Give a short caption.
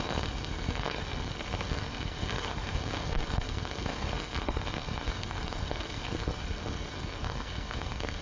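Steady hiss and crackle of a blank film soundtrack from a silent newsreel print, with scattered sharp clicks and pops from dirt and scratches on the film.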